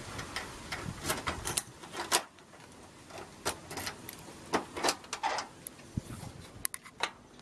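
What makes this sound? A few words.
keys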